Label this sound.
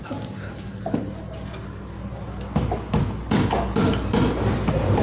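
engine crankcase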